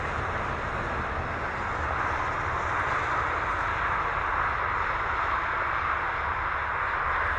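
Steady outdoor background noise with a low rumble underneath, even throughout.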